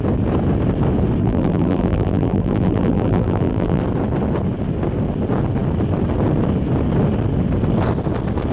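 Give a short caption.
Steady running noise of a regional train at speed: wheels rumbling on the rails, with wind rushing over the microphone.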